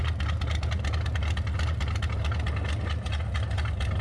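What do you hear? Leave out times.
1933 hot rod roadster's engine running through open headers as the car rolls along at low speed: a loud, steady exhaust rumble of rapid firing pulses.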